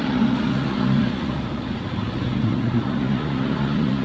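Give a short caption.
Road vehicle engine noise running steadily.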